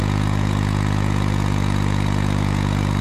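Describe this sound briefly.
Tractor engine running at a steady, unchanging speed, loud and continuous.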